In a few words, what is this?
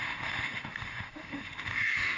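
river water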